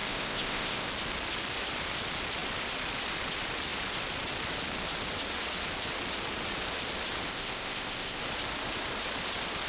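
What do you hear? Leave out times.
A steady high-pitched whine over constant hiss.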